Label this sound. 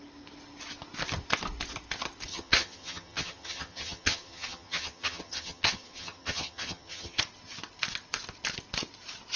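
playing cards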